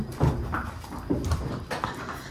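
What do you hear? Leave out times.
Horses moving about in wooden barn stalls: scuffing and knocking.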